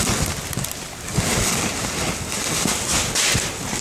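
Handling noise from coil springs and jute webbing being worked by hand from under the seat while a spring clip is fitted. A sharp click right at the start is followed by scattered light knocks and brief rustles.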